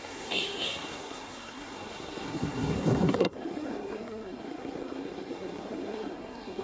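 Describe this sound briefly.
Street traffic heard from a moving motorcycle.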